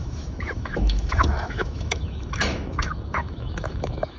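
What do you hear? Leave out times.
Hens clucking, with many short, scattered clucks and calls.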